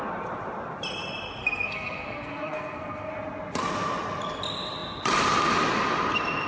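Badminton rackets striking a shuttlecock: two sharp hits about a second and a half apart, the second the louder, each ringing on in a large echoing hall. Short high squeaks of court shoes on the floor come between the shots.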